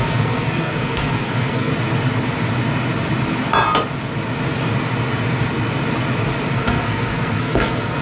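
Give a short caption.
Ninja air fryer running with a steady low hum while it preheats. A few sharp knocks and clinks on the worktop.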